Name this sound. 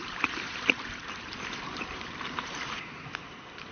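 ambience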